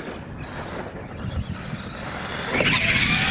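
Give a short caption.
Radio-controlled monster truck driving on a dirt track, its motor and drivetrain whining up and down in pitch with the throttle, with tyres scrabbling on loose dirt.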